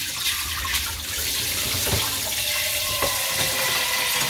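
Kitchen tap running into a stainless steel sink, water splashing over hands rinsed under it and then into a small metal pot held under the stream, with a couple of light knocks about two and three seconds in.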